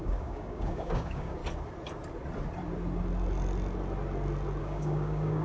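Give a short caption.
Car driving, with steady engine and tyre road rumble.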